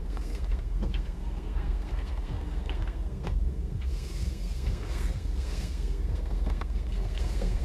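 Closed bubble-covered chairlift chair riding along the haul rope: a steady low rumble with scattered light creaks and ticks from the chair. A hiss swells briefly about halfway through.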